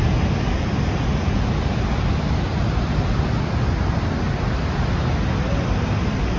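Steady roar of Niagara Falls: an even, unbroken rushing of falling water, heaviest in the low range.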